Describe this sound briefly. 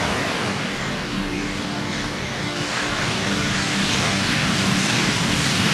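Heavy Mediterranean surf, still rough after a storm, breaking onto a sandy beach: a continuous rushing wash that swells and ebbs with each set of breakers, about four surges.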